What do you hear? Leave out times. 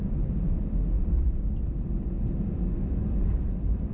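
Airbus A320-200 engine and airflow noise heard inside the passenger cabin: a steady low rumble with a faint constant hum.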